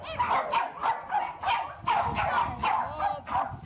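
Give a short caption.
Several dogs barking in kennels, a dense overlapping run of barks with hardly a gap.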